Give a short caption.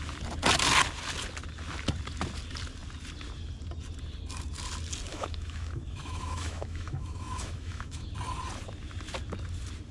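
Footsteps crunching through dry brush and fallen branches.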